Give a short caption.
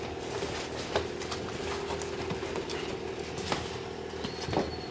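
Seven-week-old husky puppies making a few short, high squeaks and whines.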